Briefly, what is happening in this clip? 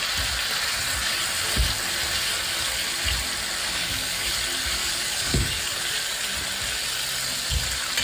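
Pork chops sizzling steadily in a frying pan in a shallow pool of apple juice and fat, with several short knocks as a fork and spatula turn and move the chops.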